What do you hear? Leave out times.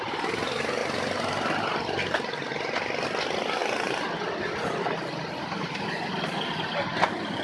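Street traffic: vehicle engines running and passing on a busy road.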